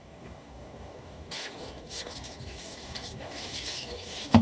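Bearded dragon's claws scratching and scrabbling against a wall as it tries to climb, in a run of short scratchy strokes. A single sharp thump near the end.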